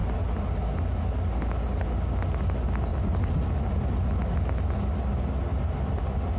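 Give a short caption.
Cabin noise inside a Neobus Mega BRT bus under way: a steady low engine drone and road rumble.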